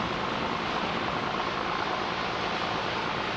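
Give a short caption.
Low rumble of a passenger train's coaches running along the line.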